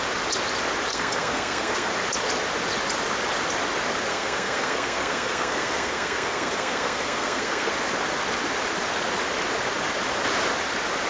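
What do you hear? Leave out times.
Shallow rocky river running steadily, an even rush of water over stones.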